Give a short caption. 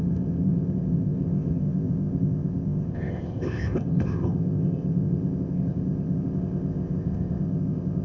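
Jet airliner cabin noise while taxiing: a steady low rumble with a faint steady hum.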